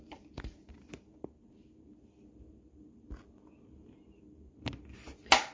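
Scattered light clicks and taps from a 1:18 scale diecast model car being handled, its small hinged parts being worked, with a louder click shortly before the end.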